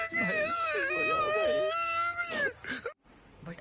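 A man's exaggerated comic crying: one long, high, wavering wail that stops suddenly about three seconds in. A man starts talking just before the end.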